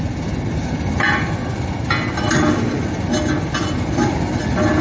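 Steel bar clanking and scraping against heavy-wall steel pipe as it is worked through freshly torched holes, several ringing metal-on-metal clanks about a second apart over steady background noise.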